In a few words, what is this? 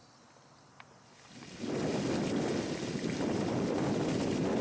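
insects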